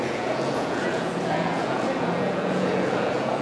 Midtown, Baltimore, MD, USA - Awaiting the Train
Recorded in Penn Station with a H4n Zoom.
21 November 2016, 11:15